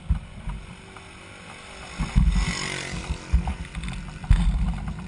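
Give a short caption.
Mountain bike rolling along a concrete sidewalk, heard through a bike-mounted action camera.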